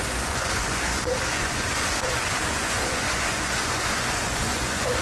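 Beef tendon pieces with garlic and ginger sizzling steadily in a non-stick wok as a spatula stirs them, with a few light spatula scrapes against the pan.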